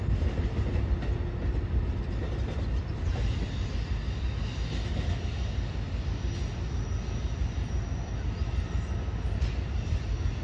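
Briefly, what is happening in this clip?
Amtrak Northeast Regional train's Amfleet passenger cars rolling past and pulling away, wheels clattering steadily over rail joints and switches, with a faint high wheel squeal.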